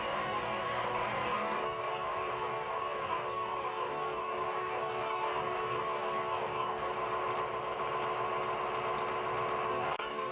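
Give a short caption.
Milling machine face mill cutting steel, taking a chamfer off the corner of a welded steel part: a steady, loud cutting sound with a ringing tone.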